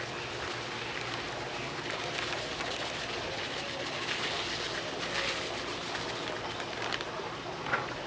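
Thin plastic bag crinkling as dry barbecue rub is shaken out of it onto raw pork ribs in a metal pan, with a fine patter of falling granules. It is busiest around the middle, and two sharp ticks come near the end.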